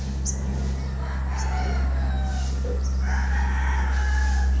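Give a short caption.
A rooster crowing.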